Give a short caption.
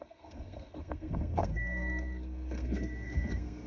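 A few clicks and rattles.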